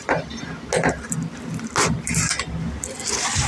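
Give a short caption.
Kitchen knife blade slitting the seal sticker on a cardboard smartphone box: a scattered series of short, sharp scrapes and ticks.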